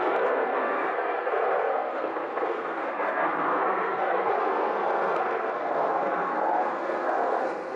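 Avro Vulcan XH558's four Olympus turbojet engines, a loud steady roar as the delta-wing bomber flies overhead, easing off slightly near the end.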